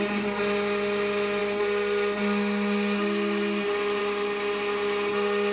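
3Dtek Heavy Mill CNC router running, its spindle driving a V-bit as it engraves lettering into a wooden board. It makes a steady whine, with lower tones that jump to a new pitch every second or so as the machine's axes move.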